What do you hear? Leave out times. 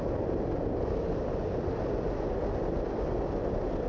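Kawasaki Vulcan 900 cruiser motorcycle at a steady road speed: constant, loud wind rush over the microphone with the V-twin engine running underneath.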